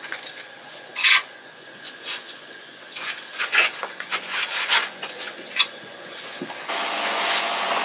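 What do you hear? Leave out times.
Cardboard box and plastic wrapping being handled as a large mirror is unpacked: scattered knocks, scrapes and crinkles.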